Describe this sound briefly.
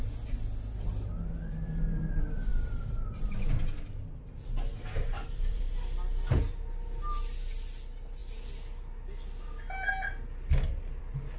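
City bus running, heard from inside: a steady engine rumble with hisses of air from the air brakes, rattles and two sharp knocks.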